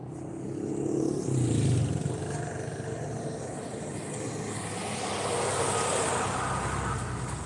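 Road vehicles passing close by: one goes by about one and a half seconds in and a second, slightly louder, about five and a half seconds in, each rising and fading away.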